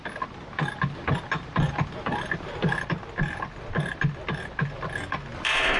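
Winch being cranked to hoist the mainsail to the top of the mast after shaking out the reef, its pawls clicking about four times a second. A louder rushing noise comes in near the end.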